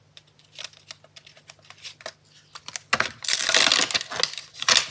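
Craft supplies being handled on a desk while getting ready to stamp: a run of light clicks and taps, then a louder rustle about three seconds in and another short one near the end.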